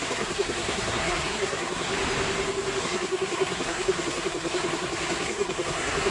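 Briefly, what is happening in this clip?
Electric air compressor running with a steady hum, under a loud hiss of compressed air from a paint spray gun.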